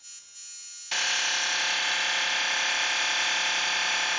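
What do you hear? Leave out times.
Small electric belt sander running with a steady motor whine.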